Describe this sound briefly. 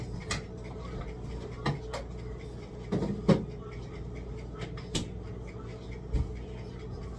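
Refrigerator door opened and things inside handled: a few scattered clicks and knocks.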